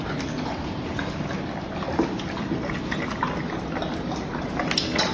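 A Rhodesian Ridgeback and a Boxer eating dry kibble from their bowls: wet chewing and crunching with small irregular clicks of kibble and teeth against the bowls.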